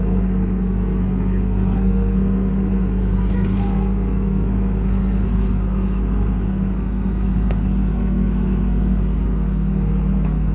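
Crawler excavator's diesel engine running steadily, a constant low hum with no change in pitch.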